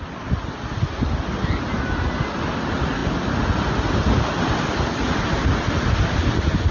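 Ocean surf with wind buffeting the microphone, a steady rush that grows louder over the first few seconds.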